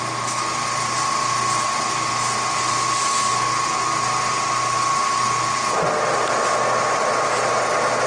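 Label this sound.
lathe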